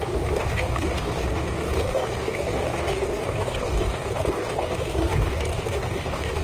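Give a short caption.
Garden fountain.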